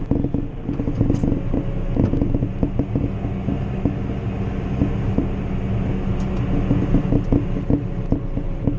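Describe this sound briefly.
Tractor diesel engine running, heard from inside the cab, with frequent small knocks and rattles.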